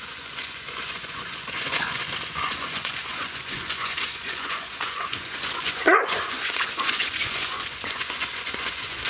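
Dogs running and play-fighting on dry leaf litter, their footfalls rustling and scuffing the leaves, with one short bark a little past halfway.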